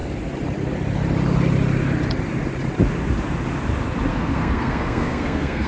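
City street traffic: motor vehicles driving past, one passing close and swelling then fading in the first half, with wind buffeting the microphone. A single short knock about halfway through.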